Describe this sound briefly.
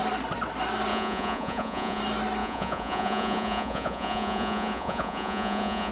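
FastJet II inkjet pattern plotter printing.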